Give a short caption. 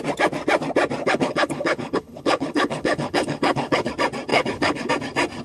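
Hand saw cutting through a painted wooden board in quick back-and-forth strokes. The sawing comes in several spells with short pauses between them.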